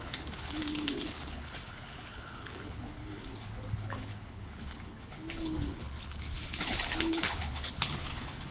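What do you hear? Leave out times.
Domestic pigeons cooing continuously, with several louder rushing bursts of noise.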